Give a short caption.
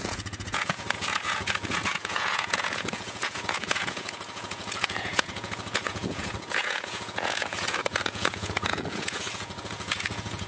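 A small engine running loudly and steadily.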